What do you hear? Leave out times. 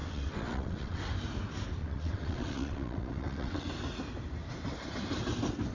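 Double-stack container well cars of a BNSF intermodal freight train passing at speed: a loud, steady rumble of steel wheels on rail with repeated clickety-clack over the rail joints.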